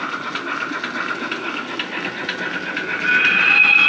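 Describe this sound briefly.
Heljan 13XX pannier tank model's LokSound nano sound decoder playing steam locomotive sound through its small sugarcube speaker: a rapid chuffing exhaust beat as the model runs.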